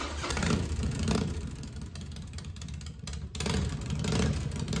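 Harley-Davidson Dyna V-twin engine running loud through freshly fitted stainless slash-cut drag pipes, revved up and back down several times with the throttle.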